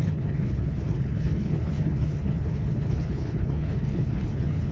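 Steady low rumble of an airliner's engines and rushing air, heard inside the passenger cabin.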